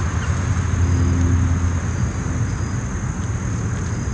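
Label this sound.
puppy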